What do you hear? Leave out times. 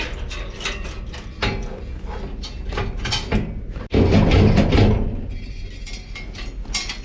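Metal espresso-machine parts and hand tools clinking and knocking on a workbench, in a string of irregular clicks.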